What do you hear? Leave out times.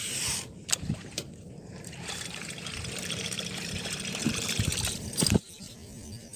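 Fishing lure being reeled back across the water surface.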